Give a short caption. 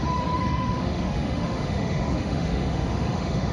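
EH500 electric freight locomotive moving off slowly with a container train, its traction equipment giving a steady high whine over the rumble of the wheels on the rails. The sound grows slowly louder as the locomotive draws past.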